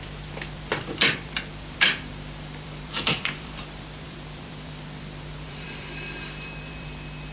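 A telephone being handled and dialled, with a run of irregular clicks and knocks, then a short high ringing tone about five and a half seconds in. A steady low hum from the old soundtrack runs underneath.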